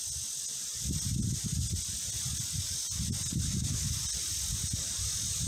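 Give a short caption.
Steady, high-pitched drone of insects in a summer field.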